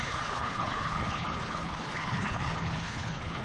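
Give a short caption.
Boat engine running under way, with water rushing along the hull and wind on the microphone. A few sharp knocks come now and then.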